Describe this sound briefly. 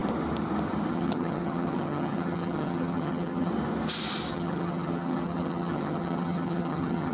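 Fire trucks' diesel engines idling steadily.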